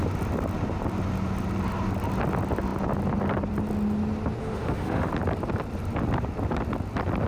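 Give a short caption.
Inside the cabin of a 2018 BMW M2 driven hard on a race track: its turbocharged inline-six engine running at around 4,000–4,700 rpm, the engine note rising and falling with acceleration, braking and corners, over loud road and wind noise.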